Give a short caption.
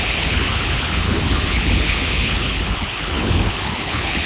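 Wind rumbling and buffeting on the microphone over the steady hiss of a rain-wet street with car traffic.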